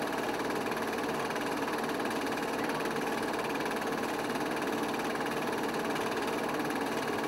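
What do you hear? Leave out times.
A steady mechanical whirring hum that never changes in pitch or loudness.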